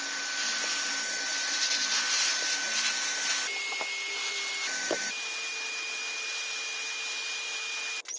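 Steady hiss with a thin whine from an electric paint spray gun's motor, its pitch shifting at several cuts. A couple of light knocks from the steel jack arms being handled come about three and a half to four and a half seconds in, and near the end the hiss drops away to faint clicks.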